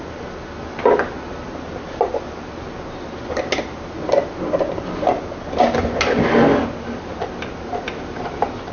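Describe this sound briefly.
Irregular small metallic clicks and taps as a screwdriver turns a screw through a metal camera bracket into a wooden board, with the bracket knocking against the wood as it is handled.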